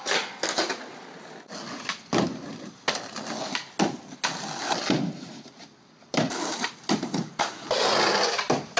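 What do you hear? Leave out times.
Skateboard tricks on a street flat bar and a concrete box: tail pops, trucks and deck knocking on the obstacles, wheels rolling on concrete, and landings slapping down, a string of sharp knocks.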